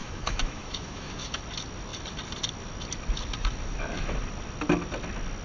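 Scattered light taps and clicks from handling a freshly caught fish and a plastic bucket.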